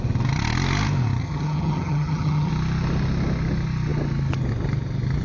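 Quad bike engine running, its revs rising and falling briefly about half a second in, then holding steady.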